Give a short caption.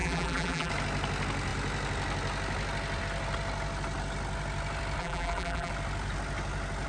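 Diesel engine of heavy earth-moving machinery running steadily at low revs.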